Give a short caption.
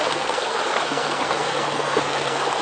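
Small rocky mountain creek running steadily over stones in shallow water.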